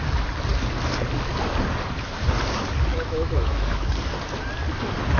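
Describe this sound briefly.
Boat under way on the sea: wind buffeting the microphone in an uneven low rumble over the rush of water.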